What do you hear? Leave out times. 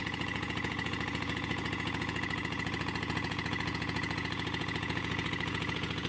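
Chief diesel engine running steadily as it drives a tube-well pump, with water gushing from the outlet pipe into the tank.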